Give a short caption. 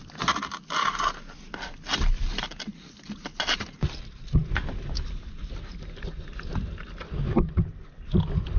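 Hand and arm scraping and rustling among dry mangrove roots and sticks and in wet mud while digging into a crab hole, with irregular crackles and clicks of wood.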